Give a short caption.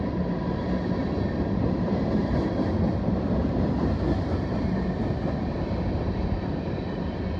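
Freight train of oil tank cars rolling past close by.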